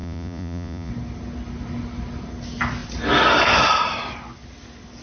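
A person's long audible exhale, starting about three seconds in and fading over about a second, on coming out of a seated yoga shoulder stretch; a faint click just before it and a low steady hum underneath.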